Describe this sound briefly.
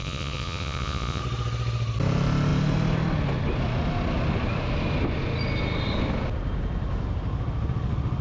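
Kawasaki Versys 650's parallel-twin engine running steadily at idle.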